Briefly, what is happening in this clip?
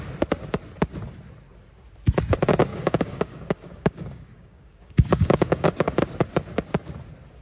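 Aerial firework shells bursting one after another.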